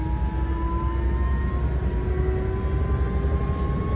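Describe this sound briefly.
Helicopter turbine engine and rotor heard from inside the cabin: a deep steady drone with a whine that rises slowly in pitch as the engine speeds up.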